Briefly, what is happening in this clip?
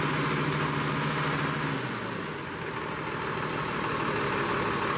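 International Harvester 350 Utility tractor engine running steadily.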